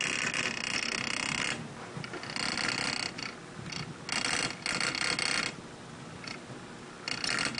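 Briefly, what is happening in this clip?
Coil-type putt-putt steam boat buzzing and rattling fast: its mini Altoids tin and Coke-can bottom clatter against the vibrating copper coil, which is heated by an olive-oil flame.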